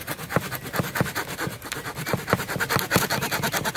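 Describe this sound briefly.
A small saw blade from a military folding shovel tool kit sawing through a thin green branch in quick back-and-forth strokes.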